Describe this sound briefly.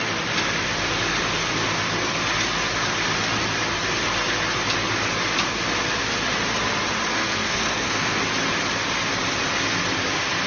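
PVC grinding and micronizing machinery running: a loud, steady mechanical din of milling and conveying with a low motor hum underneath.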